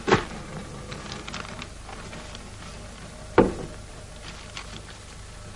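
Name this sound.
object handling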